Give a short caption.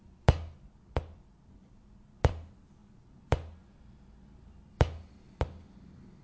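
Soccer ball bouncing on a hard surface.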